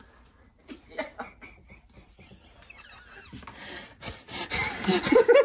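Men laughing: faint stifled snickers at first, breaking into loud laughter over the last couple of seconds.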